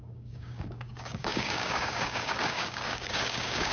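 Tissue paper crinkling and rustling as a package is unwrapped by hand, starting about a second in.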